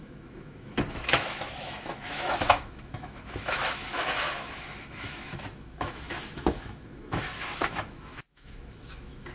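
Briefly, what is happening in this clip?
Boxes and bottles being set down one by one on a kitchen countertop, a series of separate knocks, with rustling of plastic and cardboard packaging in between as groceries are unpacked.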